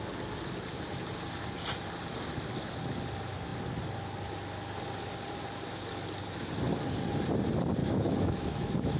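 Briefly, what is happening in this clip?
Motorcycle riding through floodwater: the engine running steadily under the rush and slosh of water pushed aside by the front wheel, with wind buffeting the microphone.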